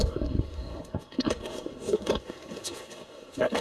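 A large hard guitar case being turned and handled: a low bump at the start, then a few faint knocks, and two sharper clicks near the end.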